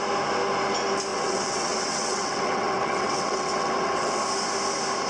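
Steady machine running in a metal workshop: an even mechanical noise with a constant hum of several held tones.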